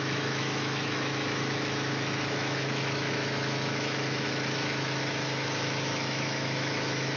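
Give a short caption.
Outrigger boat's inboard engine running steadily at cruising speed, its low drone unchanging, over a constant hiss of wind and water rushing past the hull.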